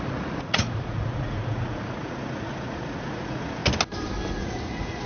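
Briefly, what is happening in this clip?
Street traffic noise, with cars passing by in two slow swells before the sound drops abruptly.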